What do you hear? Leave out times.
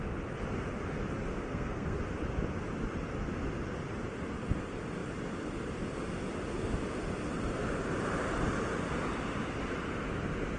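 Atlantic surf breaking and washing up a sandy beach at spring-tide high water, a steady rushing roar, with wind buffeting the microphone and a few brief thumps.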